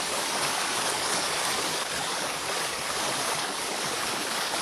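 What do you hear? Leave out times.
Muddy water rushing through the breach in a beaver dam as the pond behind it drains, a steady turbulent rush with no let-up.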